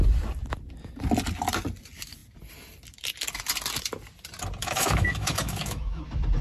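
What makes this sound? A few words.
car engine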